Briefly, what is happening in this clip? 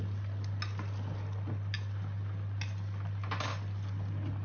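Kitchen tongs knocking against the side of a stainless steel pot while stirring spaghetti in boiling water: about eight sharp knocks.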